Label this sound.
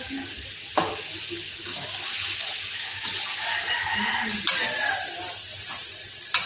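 stir-frying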